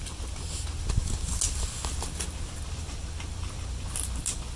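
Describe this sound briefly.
Guinea pigs biting and chewing raw carrot: scattered crisp crunches over a faint low hum.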